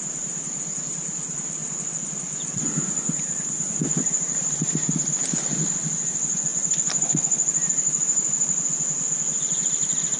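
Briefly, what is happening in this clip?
Insects trilling steadily at a high pitch, with scattered clicks and low knocks from the kayak, paddle and fishing gear being handled.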